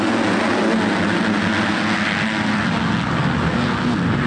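A pack of motocross bikes racing together at full throttle, many engines blending into one loud, steady sound.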